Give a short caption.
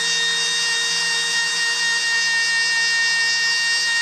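Dremel rotary tool running at a steady high-pitched whine, its felt polishing bob, loaded with polishing compound, held against a piece of slag to polish it.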